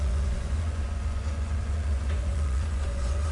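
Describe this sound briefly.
Hitachi hydraulic excavator's diesel engine running steadily, a low hum whose tone shifts now and then as the hydraulics take load while the arm digs and swings, with a fainter whine coming and going.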